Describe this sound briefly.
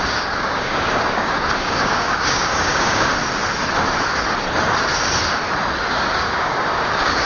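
Onboard sound of a HobbyKing Skyfun RC plane in flight: steady rushing wind noise over the aircraft's microphone, with a faint high whine from its electric motor and propeller that wavers in pitch.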